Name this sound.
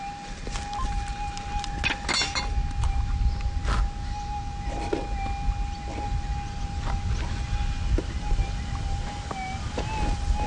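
metal detector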